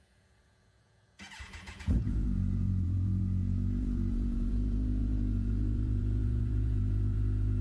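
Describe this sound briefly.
Kawasaki ZX-14R SE inline-four engine breathing through Yoshimura R77 carbon slip-on mufflers.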